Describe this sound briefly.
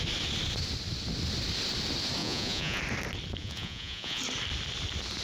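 Heavy thunderstorm rain pouring down in strong gusting wind, the wind buffeting the microphone with a low rumble under the steady hiss of the rain.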